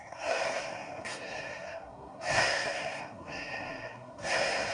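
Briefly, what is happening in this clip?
A woman breathing hard from exercise.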